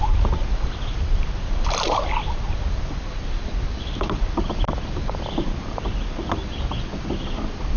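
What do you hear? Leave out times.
Wind rumbling on the microphone and water sloshing against a kayak hull.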